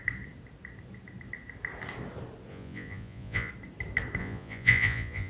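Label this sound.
marker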